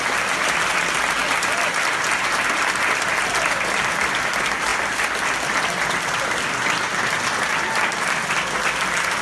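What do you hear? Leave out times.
Large audience applauding steadily, with voices calling out over the clapping.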